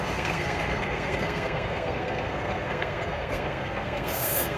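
Diesel-hauled passenger train pulling away into the distance, with a steady low rumble from its locomotive. A short hiss comes about four seconds in.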